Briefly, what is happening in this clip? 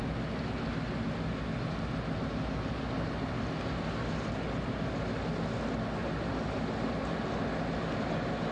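Diesel locomotives of a Reading and Northern freight train, with an EMD SW8 switcher among them, running with a steady low engine drone.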